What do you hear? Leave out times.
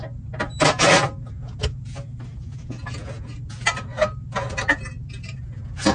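Bolts coming out of a dehumidifier's sheet-metal blower bracket: a few short, loud bursts from a cordless impact driver, with scattered clicks, clinks and rubbing as the metal parts are handled.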